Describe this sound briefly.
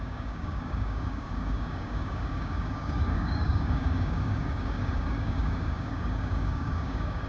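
Motorcycle ridden away from a hairpin bend, heard from a bike-mounted camera.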